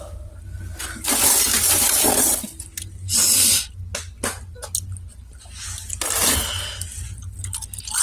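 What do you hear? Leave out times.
Freezer frost being crunched and chewed, with scraping of frost by hand, in irregular crunchy bursts.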